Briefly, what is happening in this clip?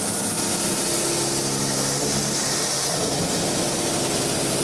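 TOS FUT machining centre milling a Francis turbine runner with its angled milling head: steady machine and cutting noise over a high hiss.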